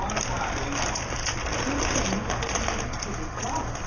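Craft supplies and their packaging being handled: scattered light clicks and rustles, with a few faint short low sounds in the background.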